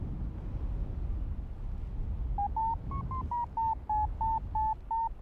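Paragliding variometer beeping in short, rapid tones, about three or four a second, from about halfway in, the sign of the glider climbing in a thermal. Wind rushes on the microphone throughout.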